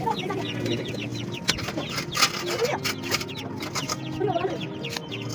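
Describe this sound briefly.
Chickens clucking in their coops over a fast, high chirping.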